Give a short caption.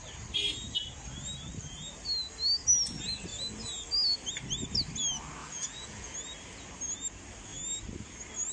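Caged songbirds singing: a fast, busy run of short, high chirps and whistled notes that goes on throughout, over a low background rumble.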